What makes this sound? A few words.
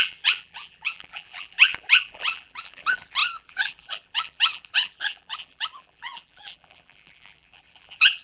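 puppy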